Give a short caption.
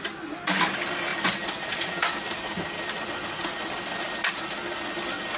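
Scattered clicks and knocks of small objects being handled behind a shop counter, over a faint steady hum.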